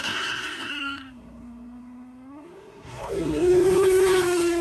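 Pontiac GTO V8 revving hard as it launches away with the tyres squealing. About a second in, the squeal stops and the revs fall away, then rise briefly. An abrupt change follows, and a different engine is held at steady high revs.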